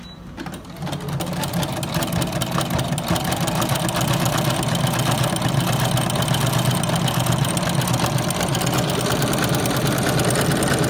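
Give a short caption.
Computerised household sewing machine stitching through denim, fitted with an overlock presser foot whose blade trims the fabric edge as it sews.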